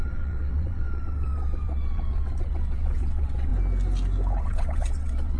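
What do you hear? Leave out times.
Emergency-vehicle siren wailing.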